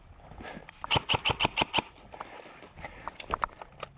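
Airsoft gun firing a quick string of about seven shots at roughly seven a second, then a few scattered clicks near the end.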